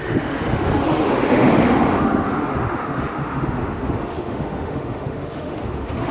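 A car passing close by, its tyre and engine noise swelling to a peak about two seconds in and fading as it drives off. Near the end the diesel engine of an approaching Volvo B8RLEA articulated city bus grows louder.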